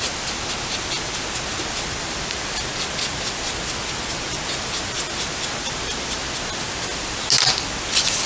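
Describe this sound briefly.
A baby wipe loaded with Derwent Inktense blue pencil being rubbed over a paper journal page: a steady scrubbing hiss.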